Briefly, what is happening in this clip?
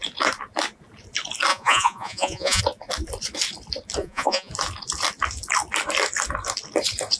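Close-miked eating: a person chewing and crunching food in a rapid, uneven run of wet mouth clicks and crunches.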